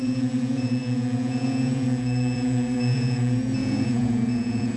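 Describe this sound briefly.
The four electric motors and propellers of a TBS Discovery Pro quadcopter, picked up by the camera on board: a loud, steady drone whose pitch wobbles up and down as the motors speed up and slow down.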